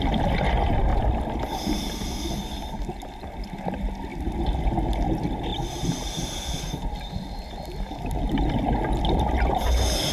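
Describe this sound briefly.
A scuba diver breathing through a regulator underwater.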